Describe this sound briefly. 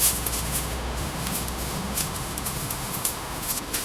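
Lemongrass leaves rustling and crinkling as hands fold and twist them into a knot, many small irregular rustles over a steady faint hiss.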